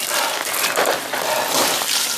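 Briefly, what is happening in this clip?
Footsteps of a hiker climbing a dry, leaf-strewn dirt trail: irregular crunching and scuffing steps.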